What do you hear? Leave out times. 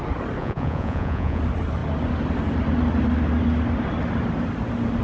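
Steady low mechanical hum over a constant background rumble, with a few low drone tones that fade in and out, like an engine or machinery running nearby.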